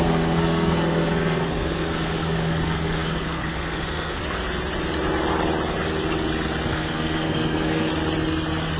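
A steady, low mechanical hum made of several even pitches, its upper tones shifting slightly about halfway through.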